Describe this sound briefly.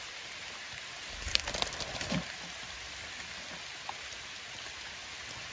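Steady rain pattering on forest foliage, an even hiss throughout.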